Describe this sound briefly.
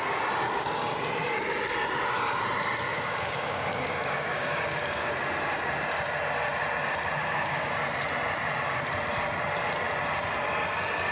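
Model train rolling along the track: the steady mechanical whir and clatter of a model diesel switcher's gear-driven motor and wheels, with a whine that drifts up and down in pitch and scattered clicks.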